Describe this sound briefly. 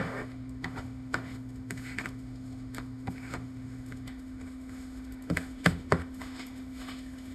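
Crab pieces simmering in a thick coconut curry sauce in a pan, with irregular sharp clicks and pops from the sauce and a spoon knocking against the pan, over a steady low hum.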